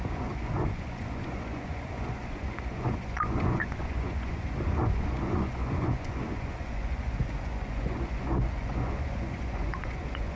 Vilnius, Lithuania, an attempt to listen underwater
not the best season for hydrophone, but...
Vilniaus miesto savivaldybė, Vilniaus apskritis, Lietuva